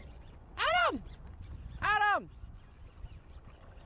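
A man shouting twice across the shore, two long calls that each rise and then fall in pitch, trying to reach a companion who is out of earshot. A low rumble of wind on the microphone runs underneath.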